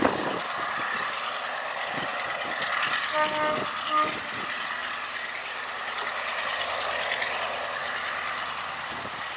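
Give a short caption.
BR Class 35 'Hymek' diesel-hydraulic locomotive's Maybach V16 engine working hard as it approaches hauling a passenger train, a steady loud engine note.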